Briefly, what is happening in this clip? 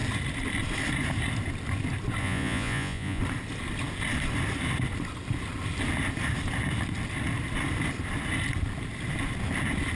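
Stand-up paddleboard paddle dipping and pulling through choppy salt water.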